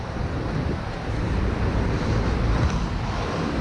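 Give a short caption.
Wind buffeting the camera microphone, over steady road traffic from cars passing close by.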